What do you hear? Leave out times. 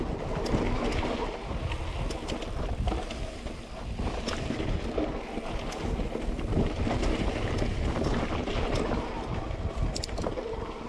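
Hardtail mountain bike ridden over a wet, muddy trail: wind rushing over the microphone, tyres rolling with a low rumble, and the bike rattling with many sharp clicks and knocks over rough ground.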